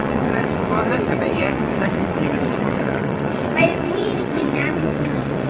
Children playing at the square, people enjoy the sun, traffic noise.
13 October 2018, ~14:00